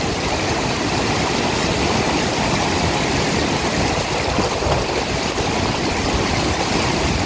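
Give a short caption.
Hot-spring water and river water rushing steadily over rocks.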